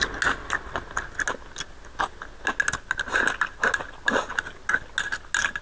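Chopsticks tapping and scraping against a small ceramic rice bowl as rice is shovelled from the bowl into the mouth: quick, uneven light clicks, several a second.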